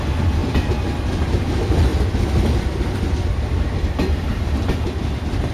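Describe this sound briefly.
TGV trainset running through the station: a steady loud rumble of wheels on rail.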